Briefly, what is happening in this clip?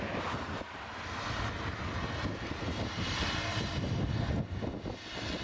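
Tractor engine running under load while its front and rear Pöttinger disc mowers spin and cut grass, a steady droning hum with a high mechanical whine over it.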